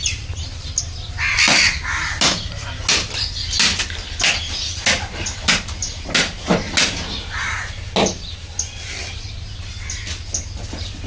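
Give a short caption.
Crows cawing a few times over a steady low hum.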